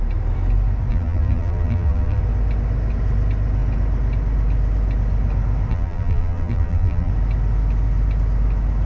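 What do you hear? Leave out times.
Kenworth W900L heavy-haul truck's diesel engine running at low speed, heard from inside the cab as the rig is slowly manoeuvred.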